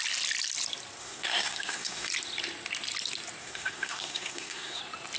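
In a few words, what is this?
pouring water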